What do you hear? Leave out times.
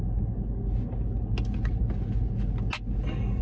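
Low steady hum inside a car, with faint handling noises from a plastic shaker bottle and a napkin.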